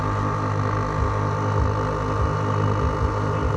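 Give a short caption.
Steady mechanical hum with a constant high whine.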